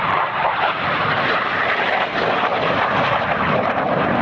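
Steady jet noise from a BAE Hawk T1 display jet's Adour turbofan engine as it flies past, holding level with no break.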